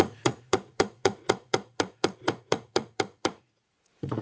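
A wooden mallet driving a 1/4-inch oak dowel peg into a drawbored mortise and tenon: quick, even blows, about four a second, stopping about three and a half seconds in. The peg is being forced through offset holes, which pulls the joint's shoulder tight.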